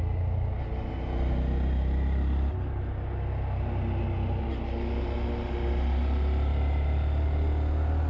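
Honda Monkey's small single-cylinder four-stroke engine running under way, heard from on the bike; its note and loudness ease off and pick up again a few times as the throttle changes through the curves.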